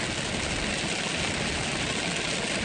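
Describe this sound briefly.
A car driving in rain on a wet road, heard from inside the cabin: a steady hiss of rain and tyre spray.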